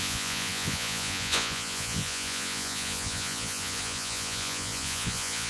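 Steady hiss with a faint machine hum from a pneumatic muffin cup forming machine, broken by a few sharp clicks, the loudest about one and a half seconds in.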